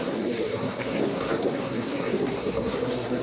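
Steady sound of running, splashing water from aquarium filtration.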